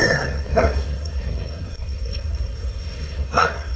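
A dog giving a few short barks, a couple in the first second and another near the end.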